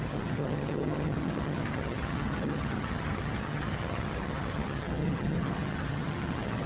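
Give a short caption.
Steady heavy rain pattering on surfaces.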